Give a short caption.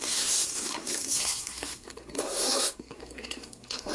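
Close-miked eating sounds: a sheet of plain dried seaweed (gim) crackling and crunching as Samyang Carbo Buldak noodles wrapped in it are bitten and chewed.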